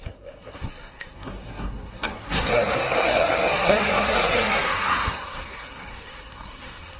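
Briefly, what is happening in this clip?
Zip-line pulley trolley rolling along a steel cable.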